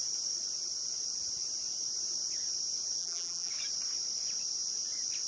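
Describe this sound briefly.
Steady high-pitched chirring of night insects such as crickets.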